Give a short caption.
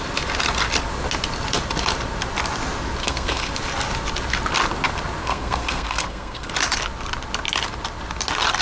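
Paper banknotes being handled and stuffed into binder envelopes: rustling and crinkling with many small irregular clicks and taps.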